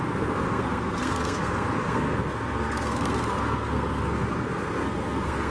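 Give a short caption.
Steady low rumble of a track-laying machine's engine running, mixed with road traffic noise.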